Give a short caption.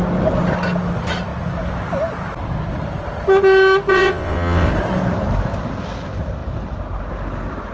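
Passing lorries sounding their horns.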